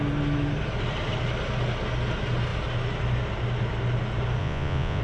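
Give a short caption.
Semi truck's diesel engine running as the truck creeps along at low speed, heard from inside the cab: a steady low drone with an even throb.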